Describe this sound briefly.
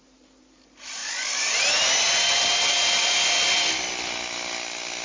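Electric drill with a masonry bit boring into alabaster stone.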